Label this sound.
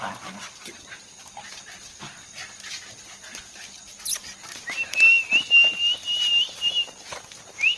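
dog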